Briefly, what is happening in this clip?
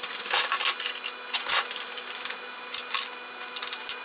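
Scattered small clicks and taps of a cordless drill's plastic and metal gearbox parts being handled and picked at with a thin metal tool on a wooden bench, some in quick clusters.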